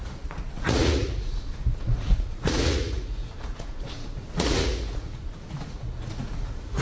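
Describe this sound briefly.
Gloved punches smacking into focus mitts.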